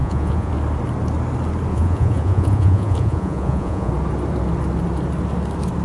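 Low rumble of passing road traffic, swelling louder about two to three seconds in.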